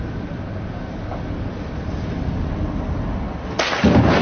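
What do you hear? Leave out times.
Thunder during a tropical lightning storm: a low steady rumble.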